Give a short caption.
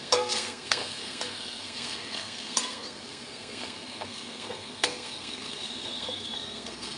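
Metal spatula stirring and scraping a dry banana-flower mash (mochar ghonto) in a metal kadai over the heat, with a soft steady sizzle.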